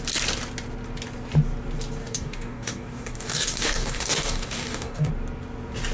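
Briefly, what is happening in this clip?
Wrappers of Panini NBA Hoops trading card packs crinkling and being torn open in short, irregular bursts.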